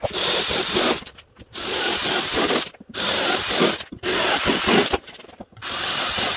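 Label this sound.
cordless drill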